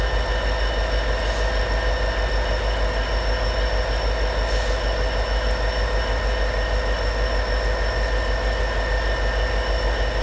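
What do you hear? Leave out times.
Diesel freight train moving slowly.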